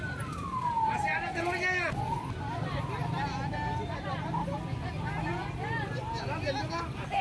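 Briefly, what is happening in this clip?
Siren wailing.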